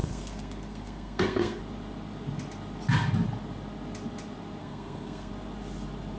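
Kitchenware clattering: a few short knocks and rattles, the loudest a little past two and a half seconds in, over a steady low hum.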